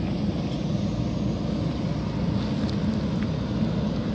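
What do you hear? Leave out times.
JCB 3DX backhoe loader's diesel engine running steadily under load while the backhoe bucket digs into loose earth and stones, with a few sharp knocks.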